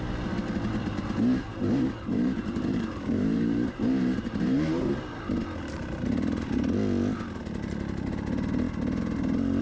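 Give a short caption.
KTM 300XC-W two-stroke dirt bike engine revving up and down over and over under short bursts of throttle.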